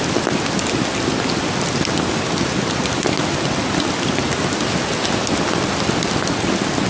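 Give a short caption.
Wood campfire burning.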